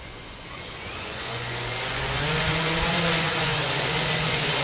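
3D-printed quadcopter's electric motors and propellers spinning up on the ground: a steady high whine with a low propeller hum that comes in about one and a half seconds in, rising in pitch and getting louder.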